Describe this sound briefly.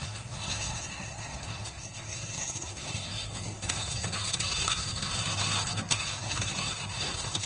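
Footsteps walking along a dirt path through grass, in an uneven rhythm.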